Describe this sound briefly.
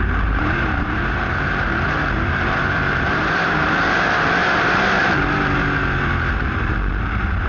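Dirt-track race car's engine running at speed, heard from inside the cockpit as a loud, steady low rumble.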